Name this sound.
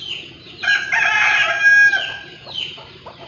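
chicken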